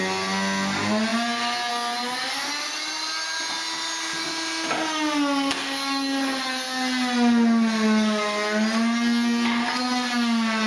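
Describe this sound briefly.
Rockwell Sonicrafter oscillating multi-tool with a half-circle blade cutting through hardwood flooring: a steady buzzing whine whose pitch sags and recovers as the blade bites into the wood and eases off.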